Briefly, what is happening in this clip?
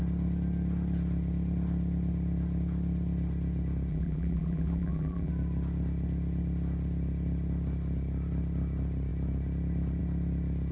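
Straight-piped car exhaust on a cold engine.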